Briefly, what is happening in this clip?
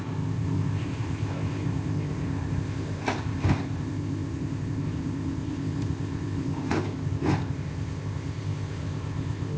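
Concrete pump truck running.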